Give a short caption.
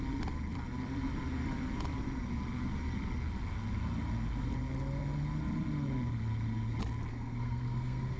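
Wind rushing over the microphone of a handlebar-mounted action camera on a moving bicycle, mixed with traffic on the road alongside.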